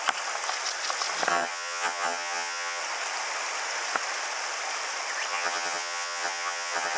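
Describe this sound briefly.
Fast-flowing river current rushing over a shallow riffle: a steady hiss of moving water, peppered with many small splashing ticks.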